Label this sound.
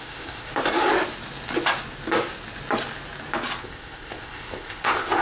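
spatula stirring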